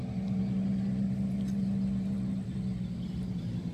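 Motorcycle engines running with a steady low drone.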